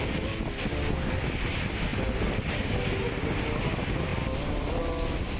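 Motorboat underway on open sea: steady rush of wind buffeting the microphone over engine and water noise.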